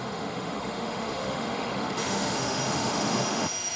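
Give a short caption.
Bombardier Dash 8 Q400 turboprop taxiing close by, its two Pratt & Whitney PW150A engines and propellers giving a steady low drone.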